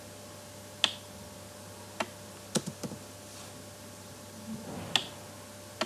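A few scattered clicks of computer keys and a mouse: single sharp clicks with pauses between them, and a quick run of three or four clicks near the middle.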